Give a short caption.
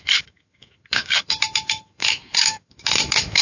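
An automatic wire stripper and pliers clicking and snipping on thin electrical wires, which are being stripped for stepper motor cables. The sound is a series of short, sharp clicks and rasps.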